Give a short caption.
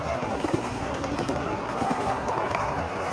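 Riding aboard a 7.5-inch gauge miniature train as it rolls along the track: a steady rumble of small wheels on the rails with light clicking.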